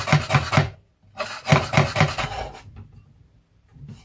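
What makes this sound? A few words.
knife chopping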